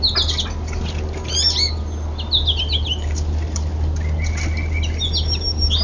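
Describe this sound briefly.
Small wild songbirds chirping and calling in many short, high, overlapping notes.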